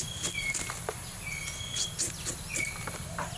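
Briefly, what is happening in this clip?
A small knife cuts and strips the sheaths off a bamboo shoot.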